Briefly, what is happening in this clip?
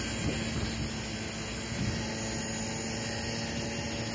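Steady drone of construction-site machinery running, with a constant low hum under a wide hiss.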